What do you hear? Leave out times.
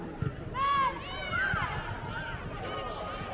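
Young players and onlookers shouting short calls across the pitch, with a few dull thuds of a soccer ball being kicked on artificial turf.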